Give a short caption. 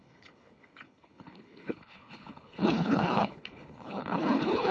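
A nylon dome tent's door zipper being pulled shut.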